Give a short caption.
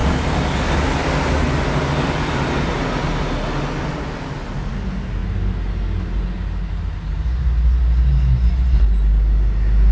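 Street traffic.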